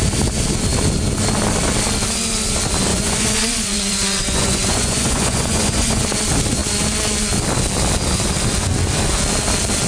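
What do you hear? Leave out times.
Quadcopter drone's electric motors and propellers running in flight, heard close up through the drone's own onboard camera: a steady hum whose pitch wavers up and down as it manoeuvres.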